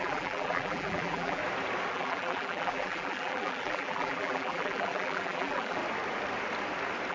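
Large audience applauding steadily, a dense, even clapping that holds at the same level throughout.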